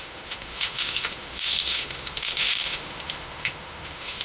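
Dry, papery onion skin crackling and tearing as its brown outer layers are peeled off, in a run of rustles starting about a second in and again near the end.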